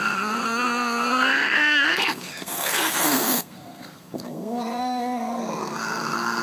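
Angry Persian cat giving a long, low growling yowl that rises slowly in pitch. It breaks into a sharp hiss about two and a half seconds in, then after a short pause starts the low growling yowl again: the warning sounds of an annoyed cat that doesn't want to be touched.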